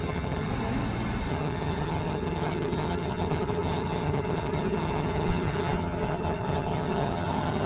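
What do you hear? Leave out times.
Magirus turntable ladder running on the fire engine's engine-driven hydraulics as the cage is raised.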